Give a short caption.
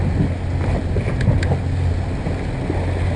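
Yamaha 70 hp outboard motor running steadily at trolling speed, about 1,200 RPM, a low even hum.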